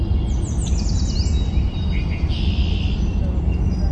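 Outdoor ambience of birds chirping over a steady low rumble, with a run of quick falling notes about a second in and a short buzzy call near the middle.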